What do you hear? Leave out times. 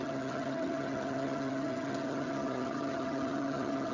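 Chicken adobo simmering in soy sauce in a wok under a steady machine hum of several tones, with a few sharp clicks of the metal spoon against the pan.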